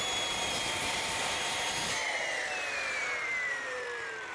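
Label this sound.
circular saw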